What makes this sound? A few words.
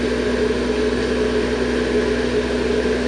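fan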